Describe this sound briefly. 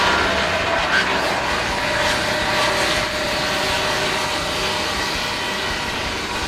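Electric swingblade sawmill's circular blade running and cutting through a gum log: a steady machine whine over a hiss of sawing.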